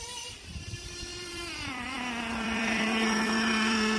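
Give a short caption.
Traxxas Revo 3.3 nitro RC truggy's small two-stroke glow engine running at high revs, its pitch rising and falling as the truck drives around.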